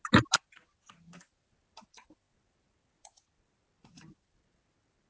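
Computer mouse buttons clicking: a quick cluster of three sharper clicks just under half a second in, then fainter single and paired clicks scattered after it.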